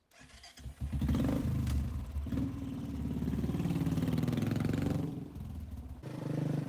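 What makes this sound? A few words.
motorcycle engine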